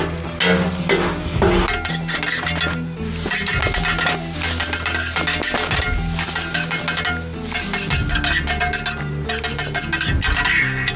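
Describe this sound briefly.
Metal scraper rasping across the steel top of a Blackstone griddle in quick repeated strokes, with liquid sizzling on the still-hot surface.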